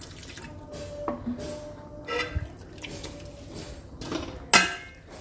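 Slotted metal spatula stirring a thick, wet prawn pickle mixture in a wide metal pan, scraping and clinking against the pan, with one loud clang about four and a half seconds in.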